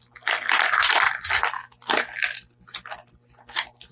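Clear plastic bags and packaging crinkling and crackling as they are handled and pulled from a toy playset's box: a dense run of crackles in the first couple of seconds, then sparser, separate crackles.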